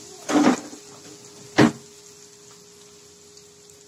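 A brief scrape, then a single sharp metallic clink as a metal ladle is set into an aluminium pressure cooker, over a faint steady hum.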